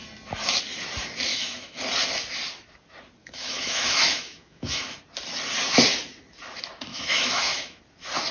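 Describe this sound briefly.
Dry flour, starch and sugar being stirred together in a mixing bowl.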